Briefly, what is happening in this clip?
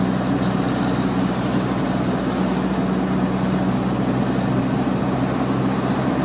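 City street traffic ambience: a steady low engine hum from vehicles close by, over the general noise of passing traffic.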